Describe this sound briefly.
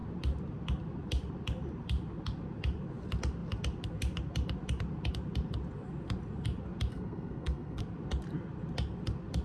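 Fingers snapping and clicking by hand.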